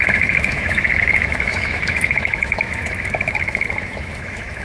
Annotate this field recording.
I was recording another river just outside the mountain village of Seki when I suddenly heard the most curious sound coming from a satoyama just behind me. This mountain in particular was absolutely marvellous to listen to and walk through and had an ancient and mystical splendour about it, so I had already developed a kind of reverence for it. As a result, when I first heard this sound that I couldn’t identify I assumed it was some sort of mountain spirit. Turns out it was dozens – if not hundreds – of tiny invisible frogs that would sing out in unison, but would fade out at any sign of movement amidst the mountains and fade back in once the apparent threat had passed (in this recording you can hear this affect caused by a passing train in the distance as well as when I stood up to stretch my legs).